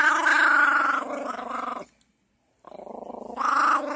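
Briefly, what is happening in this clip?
Small Morkie dog (Maltese–Yorkshire terrier cross) growling in about five loud bouts with short pauses, while being wrestled by hand. The growling sounds vicious but is play growling.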